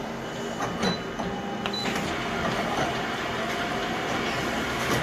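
Colour multifunction photocopier running a copy job: steady mechanical running of the scan and print mechanism, with a few short clicks about one and two seconds in.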